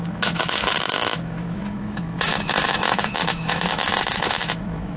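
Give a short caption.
MIG welder arc crackling in bursts as subframe connectors are tack-welded into the chassis rails.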